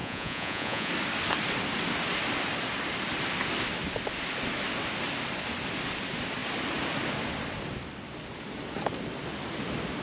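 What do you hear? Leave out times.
Small waves breaking and washing up a sandy beach, surging and easing a few times, with wind buffeting the microphone.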